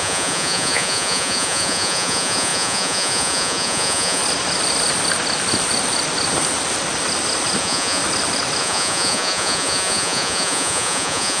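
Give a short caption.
Insects chirping: a steady high-pitched trill.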